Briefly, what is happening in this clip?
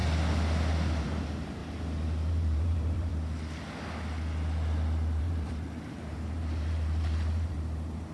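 Ocean surf washing on the rocks and beach, with wind on the microphone.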